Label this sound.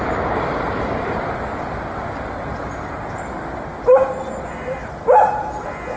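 dog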